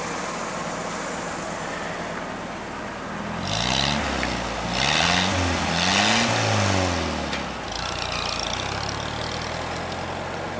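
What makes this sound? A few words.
pickup truck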